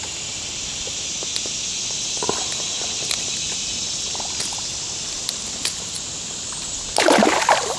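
A small smallmouth bass being unhooked from a crankbait, with a few faint clicks as the hooks are worked free. About seven seconds in comes a splash as the fish is dropped back into the river. A steady high hum of summer insects runs underneath.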